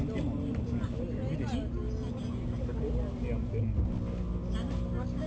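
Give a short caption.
Cabin noise of an N700 series Shinkansen running at speed: a steady, loud rumble with low humming tones.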